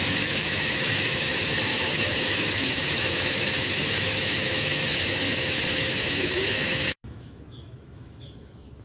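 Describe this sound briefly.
Jets of a dry plaza fountain spraying up from grates in the paving and falling back in a steady splashing hiss.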